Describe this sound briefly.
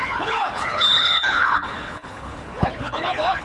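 Several adult voices shouting and calling over one another from the sideline of a children's football match.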